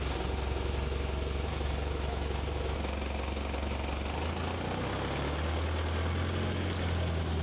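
A 4WD tow vehicle's engine idling, then rising slightly in pitch about five seconds in as it pulls away towing a camper trailer.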